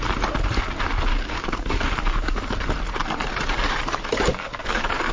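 Mountain bike being ridden on a snowy trail: a continuous rush of riding noise with a low rumble and many small clicks and knocks.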